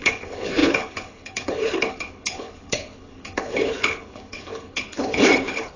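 A steel spoon stirring and scraping spice-coated taro slices around the inside of a metal pressure cooker, with irregular scrapes and clinks against the pot roughly once a second.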